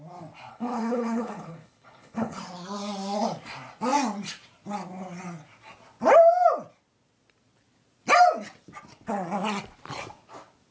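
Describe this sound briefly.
Small dog growling in bouts while it rolls and rubs itself on the carpet, excited after a bath, broken by about five loud, short, high barks.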